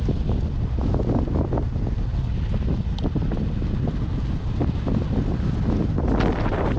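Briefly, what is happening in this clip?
Wind buffeting the microphone: a loud, even rumble.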